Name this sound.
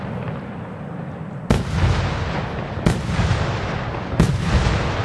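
fireworks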